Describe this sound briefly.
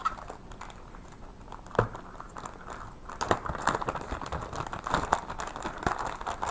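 Clear plastic bag crinkling and rustling as hands handle and open it.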